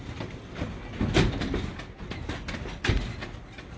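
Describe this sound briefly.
Narrow-gauge passenger train running, heard from an open-sided carriage: a steady rumble of the wheels and carriage, with sharp knocks over the rail joints, several of them louder.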